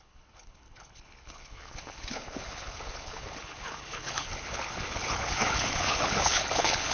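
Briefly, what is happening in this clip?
Dogs barking.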